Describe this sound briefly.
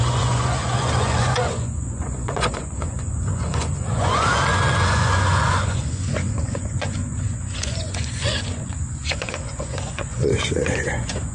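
Electric motor and gear drive of a radio-controlled scale crawler truck whining in several bursts as it drives a trailer across grass.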